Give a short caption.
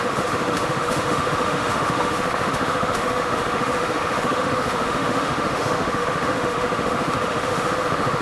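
Small engine idling steadily: an even, unchanging hum with a fine rapid pulse.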